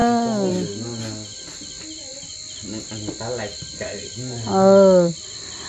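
Steady high-pitched insect chorus running throughout, with a person's drawn-out voice at the start and again briefly about five seconds in.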